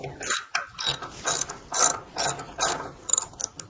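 Hand socket ratchet clicking in short, repeated strokes, several clicks a second, as it turns a tight bolt through a metal mounting bracket.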